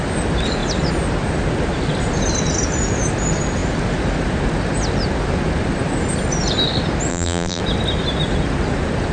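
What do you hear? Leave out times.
River water flowing as a steady rushing noise, with small birds chirping throughout in short, high calls.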